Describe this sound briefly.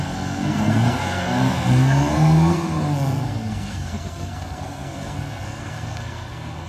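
Classic Minis' small four-cylinder engines revving up and down as the cars are driven hard around a tight arena, the engine note rising and falling over and over.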